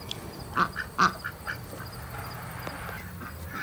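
Domestic ducks quacking a few short times, the two loudest quacks about half a second in.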